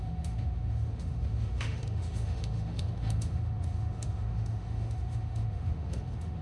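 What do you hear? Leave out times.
Scattered clicks and clinks of hand tools and metal parts being handled, over a steady low hum and a faint steady whine.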